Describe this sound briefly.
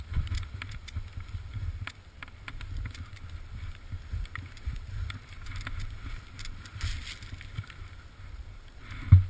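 Wind rumbling on the microphone of a body-worn action camera as a snowboard rides through deep powder snow.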